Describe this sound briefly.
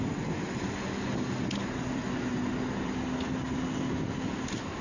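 Street traffic at night as picked up by the Xiaomi 12T Pro's microphones: cars running along a multi-lane road.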